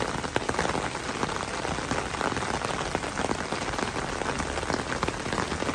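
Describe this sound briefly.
Steady rain falling on wet paving and puddles, an even, dense patter of drops.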